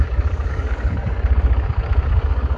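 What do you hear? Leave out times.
Small farm tractor's engine running steadily, a low rumble with no sharp changes.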